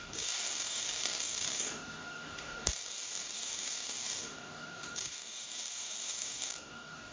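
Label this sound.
MIG welder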